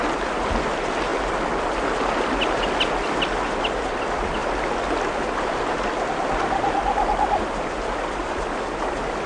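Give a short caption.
Steady rushing of river water over stones, with a few faint bird calls.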